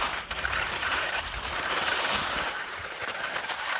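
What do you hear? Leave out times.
Skis scraping and hissing over soft, suncupped spring snow.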